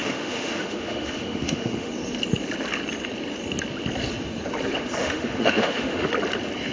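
Single-blade paddle strokes in a slalom canoe on flat water: the blade splashing and gurgling in the water with each stroke, over a thin steady high-pitched tone. The sound cuts off abruptly near the end.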